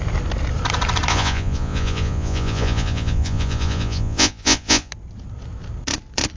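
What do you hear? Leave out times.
Airsoft rifle firing single shots as sharp clacks.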